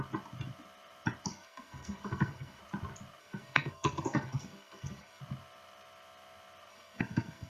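Typing on a computer keyboard: quick, irregular runs of keystrokes, with a short pause about six seconds in.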